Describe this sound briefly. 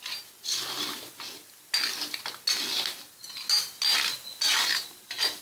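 A metal ladle stirring crab pieces through thick curry in a large metal pot, in a run of short, irregular scrapes and knocks against the pot.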